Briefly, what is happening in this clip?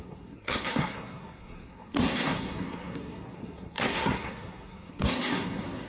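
Brothers Pyrotechnics "Fierce" Cat F2 Roman candle combination firing.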